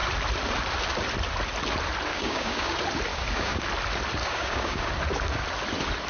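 Small waves lapping on a pebbly shore, a steady wash of water with a low rumble of wind on the microphone.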